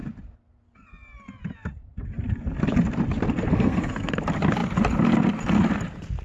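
Remote-control tracked snow plow with electric DC drive motors, working through snow: a short multi-tone motor whine, then a steady rough grinding of the drive, tracks and blade pushing snow. The sound drops out for a moment about half a second in, and a rising whine comes near the end.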